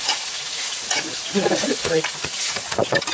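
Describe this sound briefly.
A metal spoon clinking and scraping against a stainless steel bowl and porcelain plates as sauce is spread onto burger buns: many short, irregular clicks.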